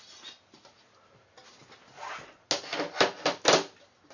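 The aluminium side panel of a 2009 Mac Pro being fitted back onto the case: a soft scrape, then a quick run of metal clatters and knocks over the last two seconds as it is set in place, the loudest right at the end.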